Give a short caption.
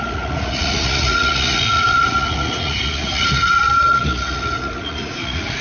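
Passenger express train running over the rails with a low rumble of wheels. Above the rumble a steady high-pitched squeal comes from the wheels and swells and fades several times.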